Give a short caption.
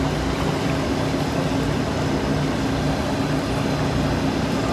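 A steady low engine-like hum over constant outdoor noise, unchanging throughout.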